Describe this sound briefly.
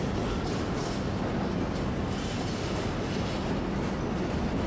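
Fully loaded container flat wagons of a freight train rolling past at close range: a steady rumble of wheels on rail, with scattered clicks over the rail joints.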